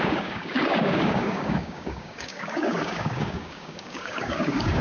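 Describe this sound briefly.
Canoe paddle strokes in river water.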